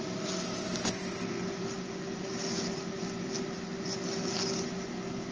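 Steady electrical hum of a machine or appliance running in a small room, with soft rustling of fresh fireweed leaves being handled in a plastic crate and a sharp click about half a second in.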